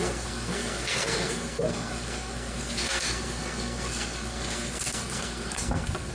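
A few irregular knocks and clatters of kitchen things being handled, the loudest about a second in and a dull thump near the end, over a steady low hum.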